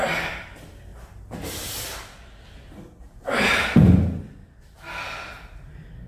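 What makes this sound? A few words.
breathing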